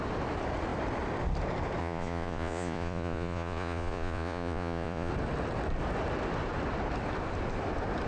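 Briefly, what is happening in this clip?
Steady wind rumbling on the microphone over the wash of sea surf against rocky cliffs.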